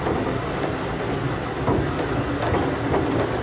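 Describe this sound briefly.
Chiemsee-Bahn steam tram carriage running along the track: a steady rumble of wheels on rail, with scattered clicks and rattles from the carriage.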